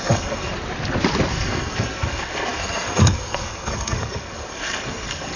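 Shallow river rapids rushing and splashing around a kayak as it runs through a riffle, with a sharp knock about halfway through and a few fainter knocks.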